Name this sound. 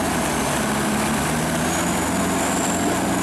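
truck engine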